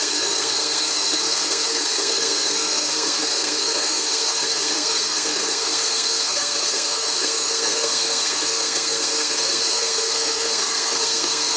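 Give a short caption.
A large old bandsaw runs with a steady hum and a high hiss while its blade cuts a wooden plank being fed across the table.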